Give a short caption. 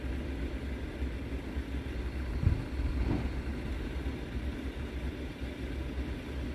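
Steady low rumble of a road vehicle's engine idling.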